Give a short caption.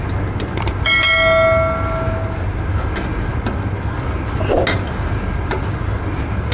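Metal hand tools clicking and clinking against a brass drain cock and a steel fitting under an air-compressor tank.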